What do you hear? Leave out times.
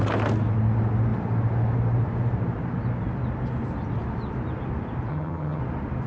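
Steady road-traffic rumble.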